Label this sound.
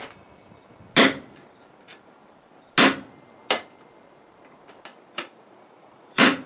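hammer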